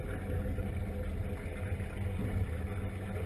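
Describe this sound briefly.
Underwater sound in a dive tank.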